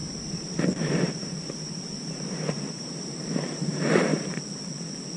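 Steady high-pitched insect trill, with two short soft rushing noises, one about half a second in and one about four seconds in.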